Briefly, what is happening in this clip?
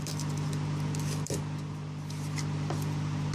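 Scattered small sharp clicks and scrapes as a plastic pick and fingers pick cracked glass crumbs off an LG Nexus 5's display frame.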